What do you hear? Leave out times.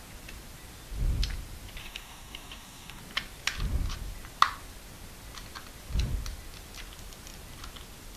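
Plastic pry tool (spudger) being worked along the seam of a Samsung TV remote's plastic case: scattered small clicks and scrapes.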